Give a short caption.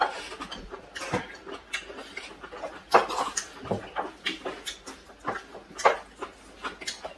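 Eating sounds: chewing and lip-smacking with short, irregular clicks of chopsticks and a spoon against bowls.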